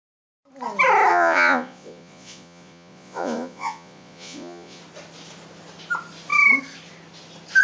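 Three-week-old Rhodesian Ridgeback puppies whimpering and yipping as they play. A long, loud, wavering whine starts about half a second in, followed by shorter, quieter yips and whimpers.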